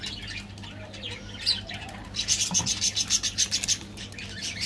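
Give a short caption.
Foil and plastic candy wrappers crinkling and tearing as chocolate wafer bars are unwrapped by hand, in irregular crackly stretches with a few sharp clicks. Later, small candy-coated chocolate beans rattle out of a small plastic bottle into a palm. A steady low hum runs underneath.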